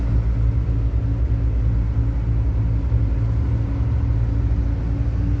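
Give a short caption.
Truck engine and road noise heard inside the cab while driving: a steady low drone. An engine note climbs slowly for most of the stretch.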